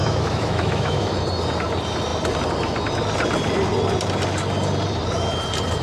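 Steady engine and road noise heard from inside a moving vehicle, a low hum under a wash of noise, with scattered light clicks and rattles.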